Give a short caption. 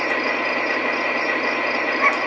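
Model ES44AC diesel locomotive's onboard sound system playing a steady diesel engine idle through its small speaker while the locomotive stands still.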